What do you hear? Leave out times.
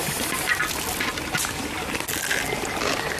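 Pork cooking in a pan of bubbling liquid.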